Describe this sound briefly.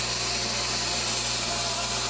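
Aquarium equipment running: a steady low hum under an even hiss.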